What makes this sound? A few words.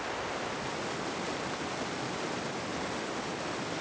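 stream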